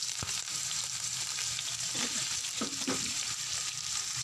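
Chopped onions and green chillies sizzling in hot oil in a frying pan: a steady hiss with a few light clicks.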